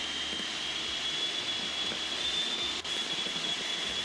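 Electric hand mixer running steadily with a high whine, its wire beaters working flour into a runny egg-and-oil batter. Its level dips for an instant about three seconds in.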